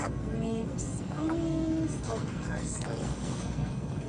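Supermarket ambience: a steady low rumble with faint, indistinct voices in the background and a few light clicks, as a loaded shopping cart is pushed through the store.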